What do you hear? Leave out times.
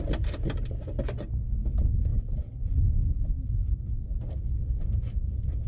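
Metal hand tools clicking and clattering against the truck's headlight mounting.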